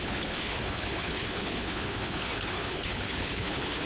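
Shrimp fried rice with vegetables sizzling steadily in a hot pan over high heat as soy sauce is spooned over it, with one light click near the end.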